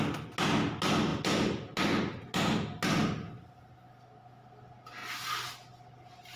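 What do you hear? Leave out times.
A hammer tapping on a large ceramic floor tile to bed it level into the wet mortar. It starts with a handful of separate knocks.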